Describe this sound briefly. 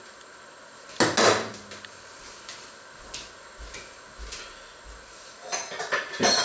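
Stainless-steel pots, lids and kitchenware being set down and handled on a glass-ceramic hob and counter, making separate sharp metallic knocks and clatters.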